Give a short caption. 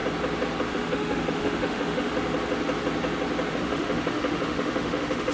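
Magnetic stirrer running under a jar of electroplating bath: a steady motor hum with a faint rapid flutter.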